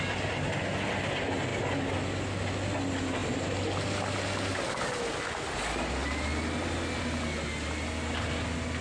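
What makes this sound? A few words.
wheel loader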